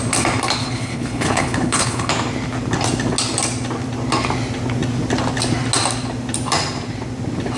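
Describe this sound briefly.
Irregular metal clinks and clicks of a bolt, spacers, a nylon locking nut and two adjustable wrenches as a caster wheel is bolted onto a cart, over a steady low hum.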